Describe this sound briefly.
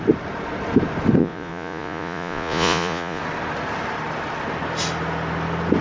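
Car interior noise while driving.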